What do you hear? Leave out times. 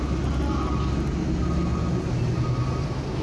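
Steady low rumble of heavy truck engines running on a hill road, with a motorcycle approaching.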